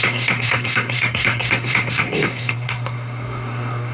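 Urban Decay All Nighter setting spray pumped rapidly, a quick run of short misting sprays, several a second, for about three seconds. Then the faint steady whir of a small handheld fan starting up to dry the spray.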